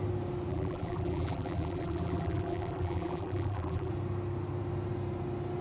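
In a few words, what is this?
truck engine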